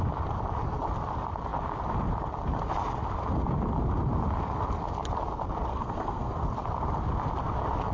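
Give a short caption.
Fat-bike tandem riding over a rough gravel track: a steady rumble and rattle of the wide tyres and bike over the stones, mixed with wind buffeting the microphone.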